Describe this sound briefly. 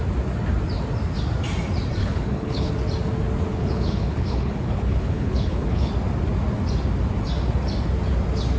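Small birds chirping.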